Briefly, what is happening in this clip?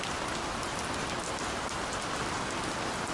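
Gentle rain falling steadily, with sharp ticks of single drops landing close by scattered throughout.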